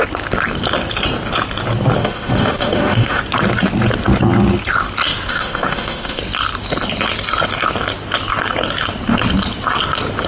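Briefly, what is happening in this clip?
Close-up eating sounds: biting into a fried egg and chewing jajangmyeon noodles, with many small wet clicks and smacks.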